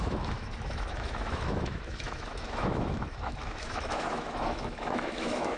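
Mountain bike rolling fast down a dry, loose dirt singletrack: tyres crunching over the dirt and the bike rattling over bumps, with wind rumbling on the microphone.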